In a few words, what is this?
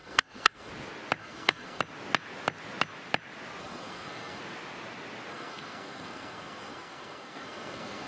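striking tool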